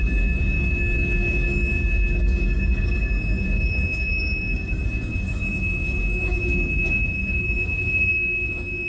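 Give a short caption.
Freight cars rolling past with a steady low rumble of steel wheels on rail and a thin, steady high-pitched wheel squeal.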